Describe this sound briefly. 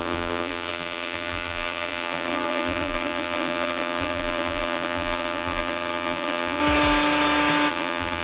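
CNC 6040 router milling a full-width pocket 10 mm deep into a white-faced board with an 8 mm end mill.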